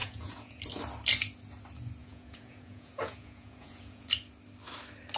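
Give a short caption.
Chopped onion, peppers and celery dropped in batches into a steel pot of water near the boil.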